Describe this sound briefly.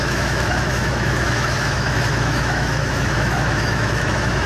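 Soviet IS-2 heavy tank driving past, its V12 diesel engine running loud and steady under the clatter of steel tracks.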